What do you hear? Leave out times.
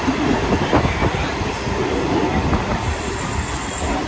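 Mumbai suburban local train (an electric multiple unit) running on the track: a steady rumble of wheels and cars.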